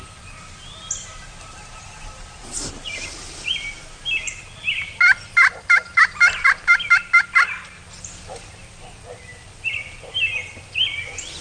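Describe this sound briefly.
Wild turkeys calling.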